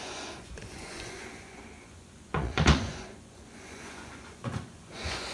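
Handling noise from a phone held against a cotton shirt: soft rustling as it shifts, with a clunk about two and a half seconds in and a smaller knock about two seconds later.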